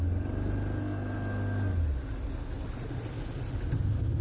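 Motorboat engine running with a low hum that fades about two seconds in, leaving a steady rush of water and wind.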